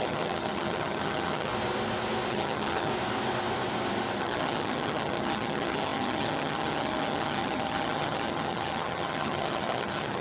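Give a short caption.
Double-head abrasive belt polishing machine grinding a steel tank shell: two sanding belts running over contact wheels against the metal, giving a steady loud hiss with motor hum underneath.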